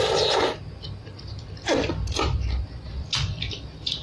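Child eating soupy instant ramen noodles with chopsticks: a short noisy slurp at the start, then a few sharp clicks and mouth smacks spaced out over the next few seconds.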